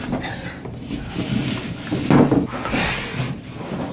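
Handling noises as a whiteboard is set up on a table: scattered clicks and rubbing, with one sharp knock a little past two seconds in.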